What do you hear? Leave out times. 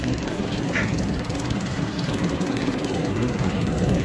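Outdoor marina quayside ambience: a steady low rumble.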